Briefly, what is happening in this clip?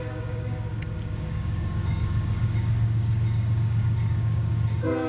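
Approaching CSX freight locomotive sounding its air horn.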